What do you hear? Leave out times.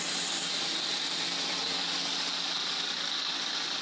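Motor-driven water pump running steadily, with its hose jet hissing as it sprays hard across a concrete pen floor.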